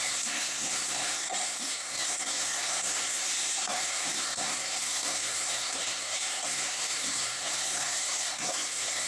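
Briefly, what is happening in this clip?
Chopped tomatoes and onions sizzling in oil in a stainless steel kadai, stirred and scraped around the pan with a spatula.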